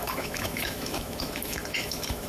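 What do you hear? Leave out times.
A person chewing and biting mouthfuls of raw beef and kimchi close to the microphone: soft wet chewing with scattered sharp crunches and clicks.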